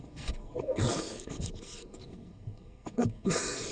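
Soft rustling and scratching of a hand moving over newborn puppies and the blanket in a cardboard box, with a few light clicks. Two brief high cries come near the end.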